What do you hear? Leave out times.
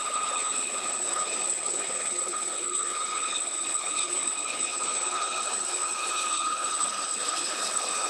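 A light turbine helicopter taking off and flying past, its high steady turbine whine over the rush of the rotors.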